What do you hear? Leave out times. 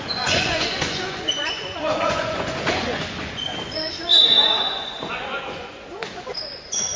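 Futsal game sounds in a large gym: the ball thudding off feet and the hardwood floor, short high sneaker squeaks, and players and spectators shouting, with the hall's echo.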